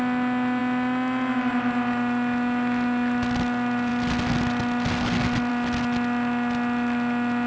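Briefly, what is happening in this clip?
Steady whine of a small electric-powered FPV plane's motor and propeller, heard through the onboard camera's microphone over the video downlink.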